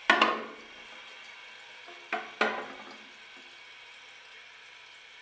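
Porcelain tank lid of a 1974 Kohler Cayuga toilet knocking and clinking as it is lifted off and turned over: two sharp ringing clinks about half a second in, then two more around two and a half seconds in.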